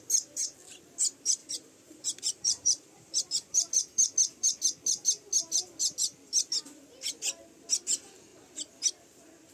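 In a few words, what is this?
myna chick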